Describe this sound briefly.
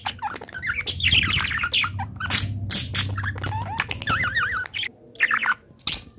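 Budgerigar chattering and warbling at its reflection in a mirror, in quick broken runs of squeaks, chirps and scratchy notes with short pauses, and a few sharp clicks.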